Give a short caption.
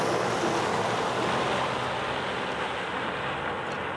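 A 2,500-gallon fire tanker truck on a Spartan chassis, its diesel engine running as it pulls out and drives, with a few short, sharp hisses from its air brakes.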